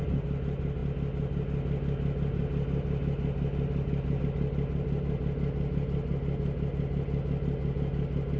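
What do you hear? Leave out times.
Grain truck's straight-six diesel engine running loudly at a steady speed, heard from right beside its exhaust.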